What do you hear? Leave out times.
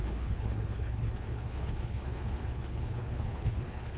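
Bus engine and road rumble heard from inside a moving city bus.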